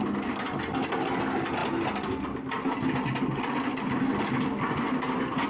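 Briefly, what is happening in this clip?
Sumitomo excavator's diesel engine running with a steady hum, rising in long loud stretches as the hydraulics work the log grapple. Over it come knocks and crunches as the grapple grips and lifts rubber-wood logs.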